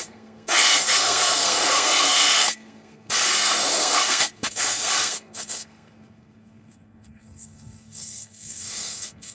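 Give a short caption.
Compressed air hissing at a truck tyre's valve stem, in several long bursts with brief pauses between them, as the low tyre is aired up and its pressure checked.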